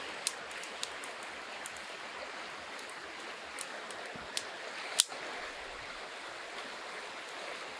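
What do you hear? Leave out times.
Steady rush of flowing river water.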